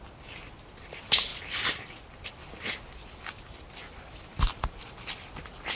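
Footsteps through leaf litter and undergrowth: irregular faint crunches and rustles, with two dull thumps close together about three-quarters of the way through.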